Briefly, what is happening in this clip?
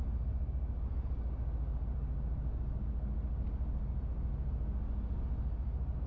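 Shacman X3000 heavy truck under way, heard from inside the cab: a steady low engine drone over road rumble.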